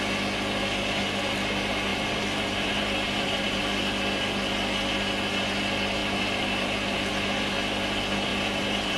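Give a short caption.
Aquarium pump humming steadily, with an even hiss over the hum.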